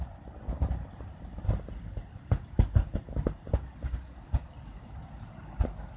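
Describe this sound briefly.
Slow traffic on a snowbound freeway.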